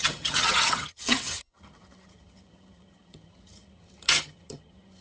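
Water running from the kitchen tap and splashing over iceberg lettuce leaves being rinsed by hand in a bowl in a metal sink; it stops abruptly about one and a half seconds in. After that, a low steady hum, with one short sharp sound about four seconds in as a burger bun is cut with a knife on a wooden board.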